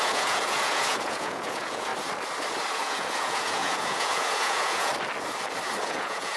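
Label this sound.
train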